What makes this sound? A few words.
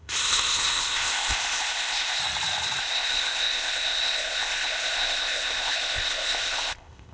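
Rubik's cube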